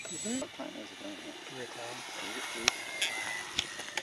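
Indistinct voices talking over the faint, steady whine of a model biplane's motor and propeller as it takes off, with a couple of sharp clicks near the end.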